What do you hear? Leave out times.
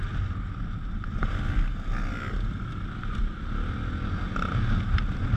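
Dirt bike engine running under way over a rough dirt trail, with wind noise on the microphone.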